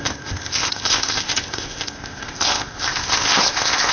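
A plastic trading-card pack wrapper crinkling in the hands in short, irregular crackles, with a few louder crackles about two and a half and three and a half seconds in.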